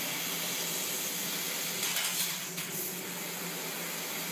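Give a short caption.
CNC laser cutter cutting stainless steel: a steady hiss over a low machine hum.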